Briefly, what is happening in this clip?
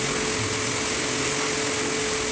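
Industrial drum-type wet-and-dry vacuum cleaner running steadily with a constant whine while cleaning a car's interior. The sound jumps abruptly a few times.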